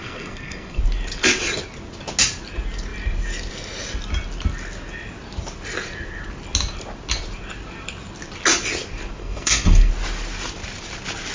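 Close-up eating of pork and river snails by hand: chewing and small mouth noises, with about four sharp slurps spread through. Near the end a runny nose is sniffed and wiped with a tissue.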